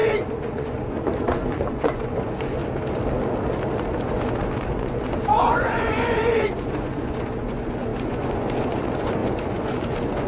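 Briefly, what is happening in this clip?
A boat fire burning with a steady rushing noise and a low hum.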